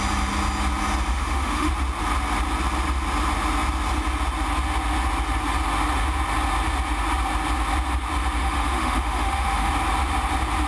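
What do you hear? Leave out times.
Jet engine of a BAC Strikemaster heard from inside the cockpit, running steadily and loud.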